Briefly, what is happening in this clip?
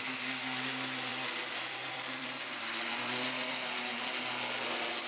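Small electric motor unit and gearing of a die-cast model Blackpool tram running around its track, a steady high whine over a low hum.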